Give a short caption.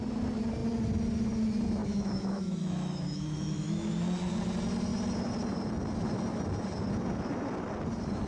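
Quadcopter's four Sunnysky 2212 1400Kv brushless motors spinning 8x4.5 props, heard from the onboard camera.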